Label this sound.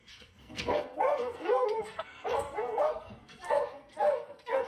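dog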